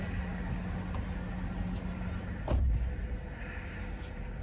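Steady low hum of a parked vehicle running, heard from inside the cabin, with one loud thump about two and a half seconds in.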